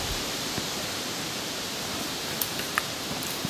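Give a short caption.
A steady outdoor hiss.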